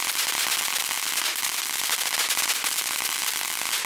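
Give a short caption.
TNT 'Broadway Show' ground fountain firework spraying sparks.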